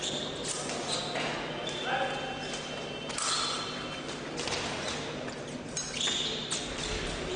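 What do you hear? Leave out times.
Épée bout footwork: irregular stamps and thuds of fencers' feet on the piste, with short metallic pings and clinks of blades, over a general murmur of voices in a large hall.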